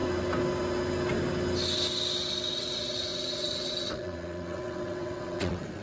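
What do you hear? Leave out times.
A manual engine lathe is switched on with a clunk and runs with a steady machine hum.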